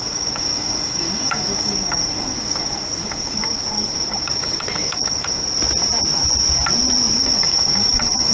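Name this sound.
cricket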